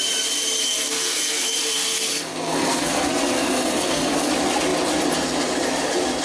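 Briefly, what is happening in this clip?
A 1989 Delta bandsaw on its worn, cracked original rubber tires runs under power.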